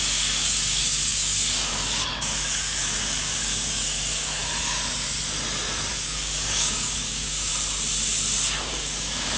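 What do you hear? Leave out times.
Iwata gravity-feed airbrush spraying paint.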